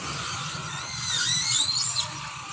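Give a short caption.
Birds chirping in short, high, squeaky calls.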